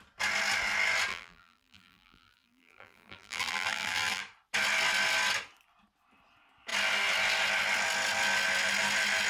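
An electric citrus juicer's motor runs in four bursts, starting and stopping as orange halves are pressed onto its spinning reamer cone. The first three bursts last about a second each and the last about three seconds.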